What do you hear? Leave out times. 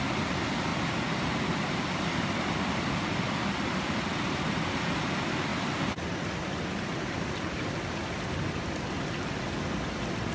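Steady rush of flowing floodwater, a dense even water noise.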